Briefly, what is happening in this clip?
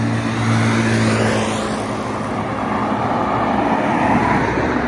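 Road traffic: a motor vehicle passes.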